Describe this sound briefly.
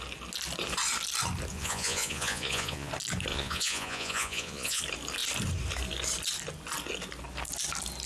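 Close-miked eating sounds of a person chewing mouthfuls of noodles: wet smacks and clicks, one after another.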